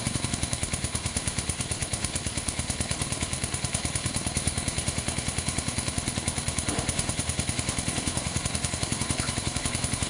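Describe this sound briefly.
Stirlingkit RW-BL1K single-cylinder model steam engine chugging over steadily at low speed, an even run of short exhaust beats.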